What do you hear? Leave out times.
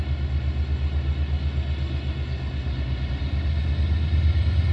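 Diesel locomotive of CFR Class 64 ('Jimmy') pulling a passenger train out of the station, its engine giving a steady low drone that grows louder as it approaches.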